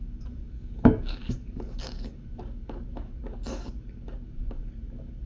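A metal travel mug set down on a wooden table with a sharp knock about half a second in, then wine being tasted in the mouth: two hissy slurps and a run of small wet lip smacks and clicks.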